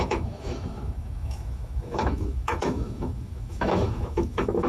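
Scattered light metallic clicks and scrapes as an adjustable wrench is fitted and turned on a small bolt, tightening the clamp that holds a garden tractor's throttle cable.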